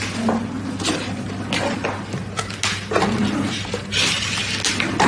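Desk clocks and their cables being picked up, moved and set down on a tabletop: scattered clicks, knocks and rustles of handling.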